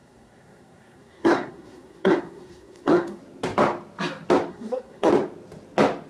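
A stick striking a paper piñata: a run of sharp whacks starting about one and a half seconds in, roughly one every three-quarters of a second, with lighter taps between them.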